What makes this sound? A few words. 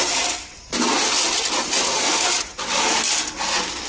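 grain pouring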